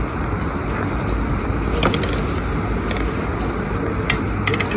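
Riding a CTEC-built chairlift mid-span: a steady low rumble with scattered light clicks and creaks, growing more frequent in the second half.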